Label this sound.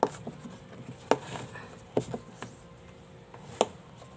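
hand tool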